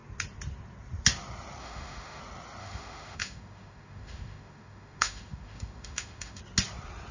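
Piezo igniter of a Mastrad refillable butane kitchen blowtorch clicking as its trigger is pressed repeatedly to light it: about ten sharp clicks at uneven intervals, coming quicker in the last two seconds as the flame catches.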